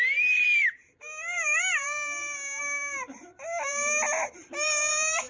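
One-year-old baby crying: a shrill squeal in the first second, then three drawn-out wails with short breaks between them, the first wavering up and down in pitch.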